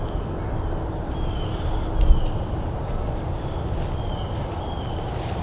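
Steady high-pitched drone of an insect chorus in the woods, with fainter short chirps now and then. A single low thump comes about two seconds in.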